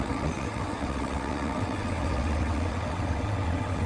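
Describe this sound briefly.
Caterpillar 777 mining haul truck's large diesel engine running steadily as the truck drives off a landing craft's deck.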